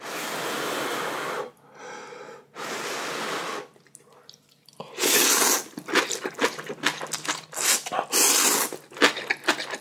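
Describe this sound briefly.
A person eating spicy ramyeon: loud, noisy slurps of noodles in long pulls, with chewing between them.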